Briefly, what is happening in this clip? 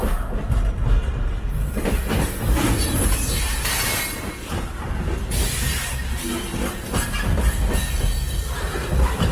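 Freight cars rolling past close by over a rail bridge: a heavy steel-wheel rumble with a constant rapid clatter of wheels over the rail, and now and then a wheel squeals.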